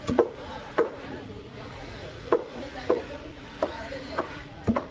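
Long pointed steel bar driven by hand into the end grain of a large log: about ten sharp metal-on-wood strikes at an uneven pace. The bar is chiselling open a bad crack in the log to see how the wood will split.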